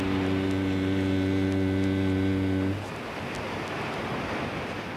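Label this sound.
horn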